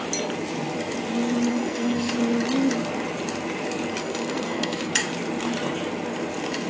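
Thick cake batter being stirred and scraped in a bowl, with a few light clinks of the utensil against the bowl.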